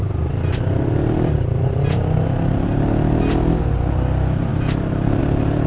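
Motorcycle engine pulling up through its revs twice, pitch rising and then holding steady, with a few brief clicks.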